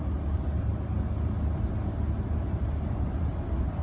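Steady low drone of a 2006 Ford F-150 pickup cruising in overdrive at about 60 mph, heard from inside the cab: engine and road noise at a low, unchanging engine speed. The transmission is holding overdrive without slipping.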